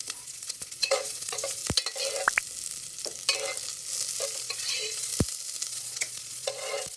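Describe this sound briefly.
Onion and garlic sizzling in a hot pot, with scattered clicks and knocks of a utensil. A fainter stretch with a few clicks comes first.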